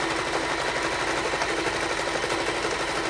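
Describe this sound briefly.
Singer Tradition sewing machine stitching fabric at a steady, even speed.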